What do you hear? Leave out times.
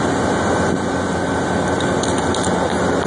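Steady low rumble and hum of a freight train at a grade crossing, with a few faint clicks.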